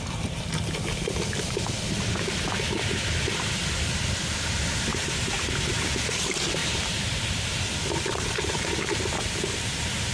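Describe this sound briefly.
Carbonated ginger ale poured steadily from a 2-liter plastic bottle into a steel pot of water and cut fruit, splashing in a continuous stream.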